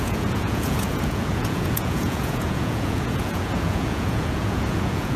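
A small fire of dry grass and lichen just catching, with a single sharp crackle about two seconds in, over a steady hiss.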